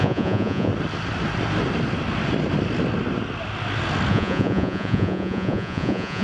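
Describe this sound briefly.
Antonov An-225 Mriya's six D-18T turbofan engines running on the ground, a steady jet rumble and hiss.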